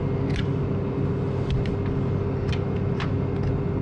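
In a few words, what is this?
hoof knife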